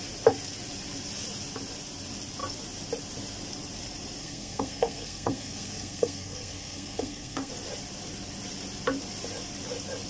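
Crushed ginger and garlic paste sizzling in hot oil in a nonstick frying pan, with a steady hiss, while a wooden spoon stirs it and knocks against the pan now and then.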